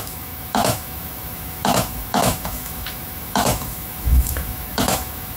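Laptop pointing-device button clicks: about seven short, sharp clicks at uneven spacing, with a duller low thump about four seconds in.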